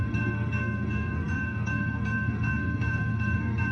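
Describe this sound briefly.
Railroad grade crossing warning bell ringing continuously in rapid, even strokes while the crossing is activated and the gate arms lower, over a low rumble.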